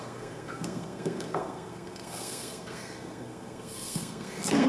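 Two ventilations with a bag-valve-mask on a CPR training manikin, each squeeze a short hiss of air through the mask, about a second and a half apart. A loud knock follows near the end.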